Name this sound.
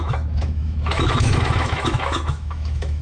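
generator engine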